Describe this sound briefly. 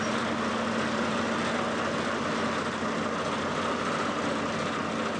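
Diesel engine of a Peterbilt semi truck idling steadily.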